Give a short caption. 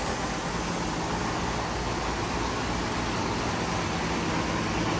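Transit bus engine idling close by, a steady low hum.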